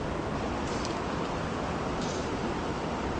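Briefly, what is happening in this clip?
Steady rushing of a small creek's flowing water.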